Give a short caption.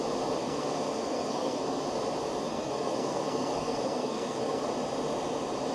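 Homemade 3D-printed model gas turbine (jet engine) running steadily at constant speed: an even roar with a thin, steady high whine above it.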